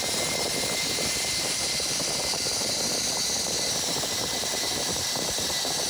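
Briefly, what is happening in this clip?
Zipline trolley pulleys running fast along the steel cable: a steady high whine that sinks slightly in pitch, under heavy wind rushing over the microphone.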